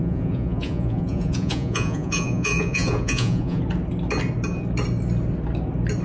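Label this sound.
fork and bowl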